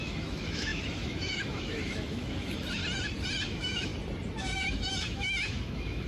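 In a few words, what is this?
animal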